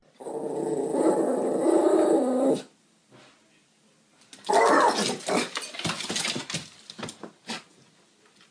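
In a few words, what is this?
dog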